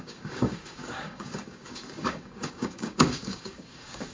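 Box cutter slitting packing tape and a cardboard shipping box's flaps being worked open: irregular scrapes, rustles and clicks, with one sharper crack about three seconds in.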